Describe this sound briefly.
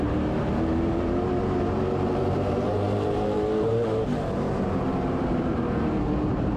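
Street stock race car's engine heard from inside the cockpit at racing speed.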